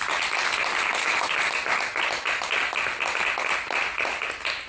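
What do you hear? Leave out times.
Audience applauding, many hands clapping.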